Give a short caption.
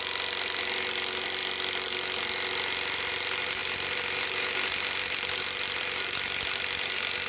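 Ryobi HP high-torque cordless impact wrench (RIWH18X) running on a 30mm nut: a few short bursts.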